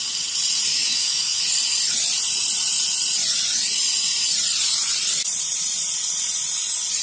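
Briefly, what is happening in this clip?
Handheld gas torch flame hissing steadily while brazing a refrigerator compressor's pipe joints with brass rod and borax flux.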